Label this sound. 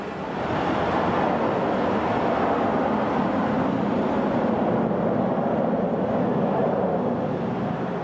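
jet engine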